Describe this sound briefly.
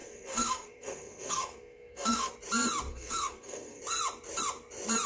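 Small electric RC motor running in water on a waterproofed ESC: a steady electrical whine, with about ten short, sharp bursts as the throttle is blipped.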